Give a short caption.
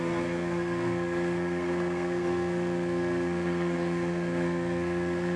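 A pontoon boat's outboard motor runs at a steady cruising speed.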